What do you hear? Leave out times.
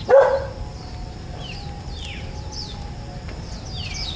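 Puppies giving short, sharp barks, mostly in quick pairs, seven in all.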